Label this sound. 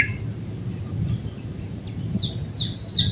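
bird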